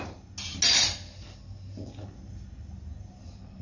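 A knife cutting through a woody cassava stem: a sharp cut right at the start and a second one about a second in, followed by a few faint handling clicks.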